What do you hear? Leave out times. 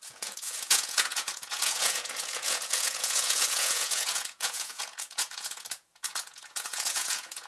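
A packet of chicken nuggets crinkling and rustling loudly as hands grip and tear it open.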